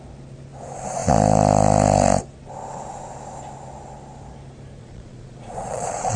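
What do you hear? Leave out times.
A person snoring in sleep.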